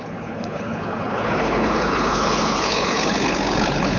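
A heavy truck driving past close by, its engine rumble and tyre noise swelling from about one and a half seconds in and staying loud.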